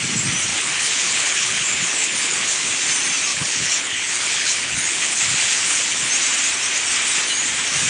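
A huge flock of grackles calling all at once from a tree: a dense, steady wash of squeaky chatter with no single call standing out, and a few low thumps underneath.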